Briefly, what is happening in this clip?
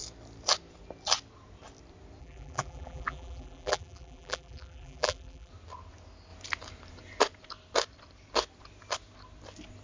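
Close-miked chewing of crunchy stir-fried bean sprouts.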